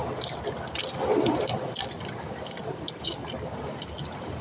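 Irregular small clicks and taps close by, over a low, steady rush of sea and wind.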